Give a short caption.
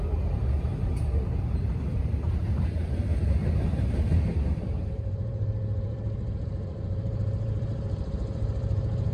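A freight train's hopper cars roll past with a steady rumble of wheels on rail.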